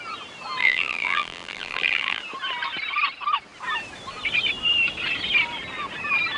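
A flock of birds calling over one another: many short, overlapping calls, with a steady hiss underneath.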